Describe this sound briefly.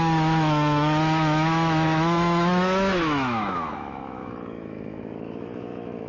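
Husqvarna 445 two-stroke chainsaw at full throttle cutting down through a firewood log, its pitch sagging a little under the load.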